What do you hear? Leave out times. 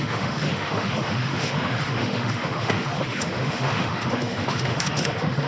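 Steady rushing outdoor background noise.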